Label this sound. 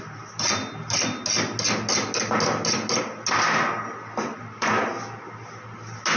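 pastry handling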